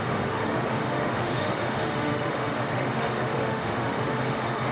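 Steady rumble of vehicle engines and traffic. About two seconds in, a brief whine rises and then holds for about a second, and a sharp knock comes near the end.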